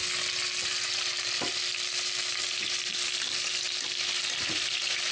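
Beef short ribs searing in melted butter in an Instant Pot on sauté: a steady, dense sizzle. A few light clicks of metal tongs against the stainless inner pot as the ribs are turned, the clearest about a second in and again near the end.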